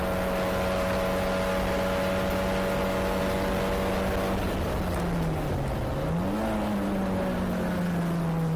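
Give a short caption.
Volkswagen Jetta GLI race car's turbocharged four-cylinder engine heard from inside the cabin, loud and holding a steady pitch down the straight.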